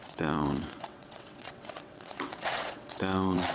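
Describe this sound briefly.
Plastic twisty puzzle (Crazy Radiolarian) being turned by hand: a running series of sharp clicks and rattles as its layers rotate and snap into place. About four drawn-out groans, each falling in pitch, stand out as the loudest sounds.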